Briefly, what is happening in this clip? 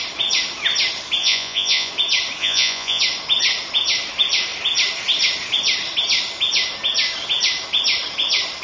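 Forest birds calling.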